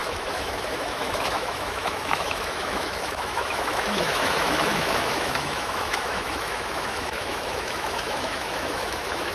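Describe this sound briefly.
Shallow rocky stream running steadily, a continuous rush of water over stones.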